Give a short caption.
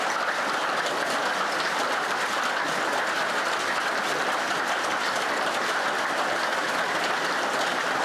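Hail and heavy rain pelting down, a loud, dense, unbroken clatter.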